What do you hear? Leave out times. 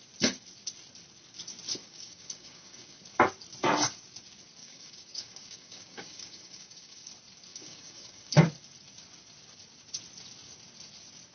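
Hot oil sizzling steadily in a frying pan, with a few sharp clinks and knocks of utensils and dishes.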